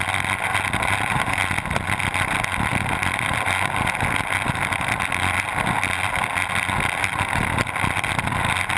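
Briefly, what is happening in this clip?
Twin Mercury OptiMax two-stroke outboard motors running steadily at racing speed, heard on board the powerboat at close range. The sound stays loud and even throughout, with no change in pace.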